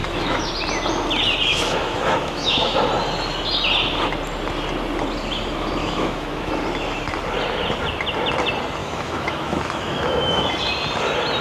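Songbirds calling, short high arched notes repeated every second or so, over the steady footsteps of someone walking on a dirt trail.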